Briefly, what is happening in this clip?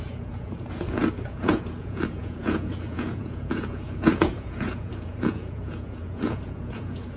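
Mouth chewing crunchy chunks of baked Argo cornstarch.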